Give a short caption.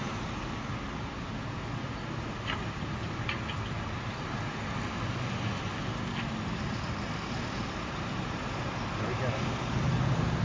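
Steady road-vehicle noise, a continuous rumble with a low hum that bends slightly in pitch a couple of times, with a few faint clicks.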